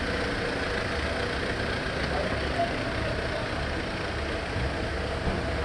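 Engines of large SUVs in a motorcade running steadily, a low hum, as the vehicles pull away.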